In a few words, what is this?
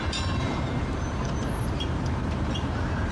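crossing bell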